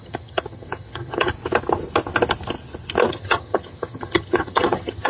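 Small hand ratchet and socket clicking and clinking on a throttle-body bolt while the socket is fitted to loosen it. The clicks come at an irregular pace, with two louder metallic clinks about two and a half and four and a half seconds in.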